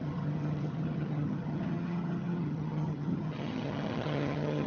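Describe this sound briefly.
Lifted mud trucks' engines revving hard under load, their pitch climbing and falling as the drivers work the throttle through deep mud.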